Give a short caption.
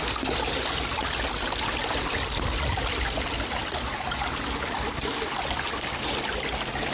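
Shallow creek water trickling and babbling over stones, steady throughout.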